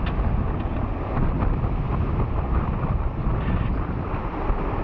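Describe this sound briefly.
Wind buffeting the microphone over the steady low rumble of a Boeing 747-400's four jet engines at takeoff power as it climbs out.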